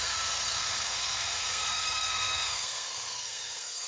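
Electric drill with a wire brush in its chuck running steadily, driving a hoop of abrasive cloth around a stainless steel exhaust pipe with a hiss. About three seconds in it is let go and winds down with a falling whine, and a sharp knock follows near the end.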